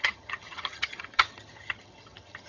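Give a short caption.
Crumpled newspaper packing rustling and crackling as hands dig through a cardboard box.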